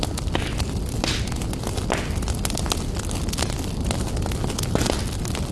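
Wood fire crackling in a fireplace: scattered sharp pops from the burning logs, the loudest about two seconds in and a quick pair near the end, over a low steady hiss.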